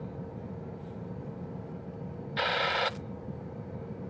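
A railroad scanner radio breaks squelch once, just past the middle, with a half-second burst of static and no voice, over a low steady rumble.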